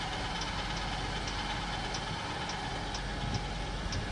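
Electric tongue jack on a travel trailer running steadily under power, with faint ticks a few times a second.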